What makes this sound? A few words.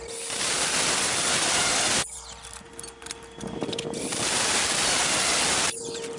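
spray can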